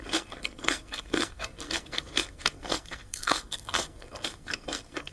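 Close-miked chewing of a mouthful of food with the mouth closed: wet, crunchy bites come about three times a second in a steady rhythm.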